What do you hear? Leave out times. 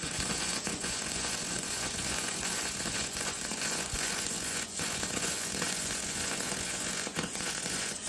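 Wire-feed welder running one continuous bead on galvanized steel strut.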